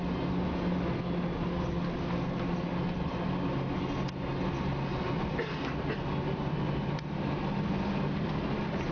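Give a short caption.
Scania K93CRB bus's rear-mounted nine-litre six-cylinder diesel engine running under way, heard from inside the passenger saloon along with road noise.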